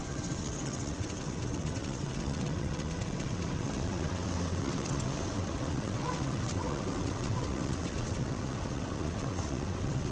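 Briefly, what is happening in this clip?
Steady running noise of a moving vehicle heard from inside it: an even low rumble with no breaks.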